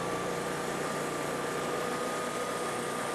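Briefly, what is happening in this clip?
Wood-Mizer portable band sawmill with its Kohler engine running steadily at an even pitch while the band blade saws through a rotten black walnut log.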